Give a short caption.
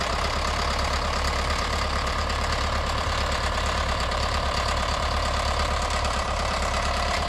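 Caterpillar 951C track loader's diesel engine running steadily, with a steady whine over the engine note.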